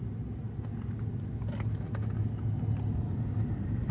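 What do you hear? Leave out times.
Steady low outdoor background rumble.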